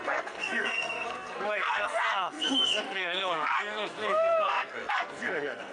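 Crowd voices shouting and calling over one another, with a dog heard among them.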